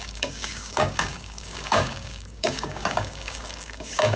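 A utensil stirring and lifting stir-fried noodles in a metal frying pan, with short scrapes and several sharp clinks against the pan, the loudest about one and a half seconds in.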